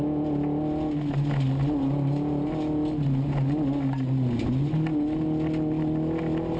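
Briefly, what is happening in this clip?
Rally car engine at full effort, heard from inside the cabin.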